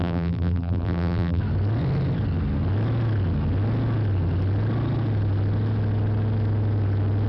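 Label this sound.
car engine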